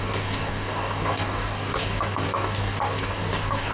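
Light, irregular clicks and taps of a 3D-printer power supply's metal casing being handled against the frame and its mounting screws, about a dozen in all, over a steady low hum.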